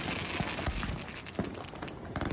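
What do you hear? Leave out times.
Consumer fireworks going off: dense crackling and rapid popping from firing cakes and fountains.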